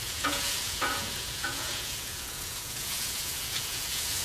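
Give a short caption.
Diced chicken thigh sizzling steadily on a Blackstone griddle's flat steel cooktop.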